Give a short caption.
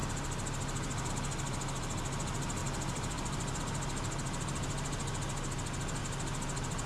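Helicopter engine and rotor drone heard inside the cabin in flight: a loud, steady hum with a strong low tone.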